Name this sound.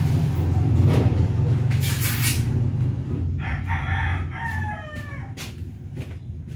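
rooster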